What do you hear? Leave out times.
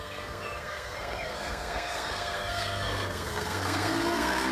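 Model aircraft's ASP 61 FS four-stroke engine, converted to run on petrol, running in flight with a three-blade propeller: a steady buzzing note.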